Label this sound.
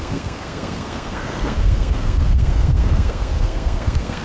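wind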